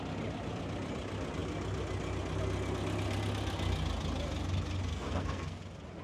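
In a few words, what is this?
truck engine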